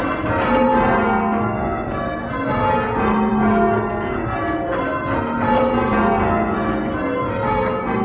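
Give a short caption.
Change ringing on a ring of eight full-circle church tower bells, the tenor about 1,500 pounds: a continuous stream of overlapping bell strikes in rows that run down in pitch over and over, the order shifting from row to row.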